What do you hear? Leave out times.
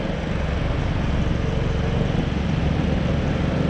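Honda PCX 125 scooter's single-cylinder engine running on the move.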